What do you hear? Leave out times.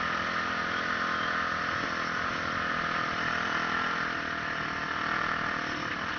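Vehicle engine running as it drives along, its pitch dipping and rising a few times as the revs change.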